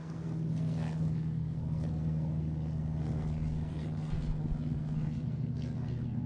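Single-engine propeller floatplane at take-off power, lifting off the water and climbing away. The engine and propeller drone is steady and grows louder about half a second in.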